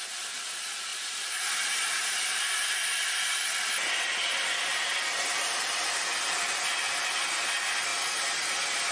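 Steady hiss and running noise of an 1892 class 7a steam locomotive on the move, heard from its footplate. The noise grows louder about one and a half seconds in.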